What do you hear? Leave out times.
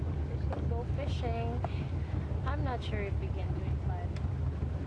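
Speedboat underway at speed: its engine runs with a steady low rumble under heavy wind buffeting on the microphone.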